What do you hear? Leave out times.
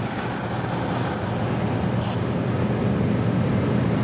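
Shop equipment running steadily: an even hum under a bright hiss.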